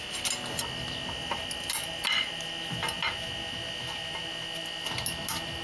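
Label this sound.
brake pad clips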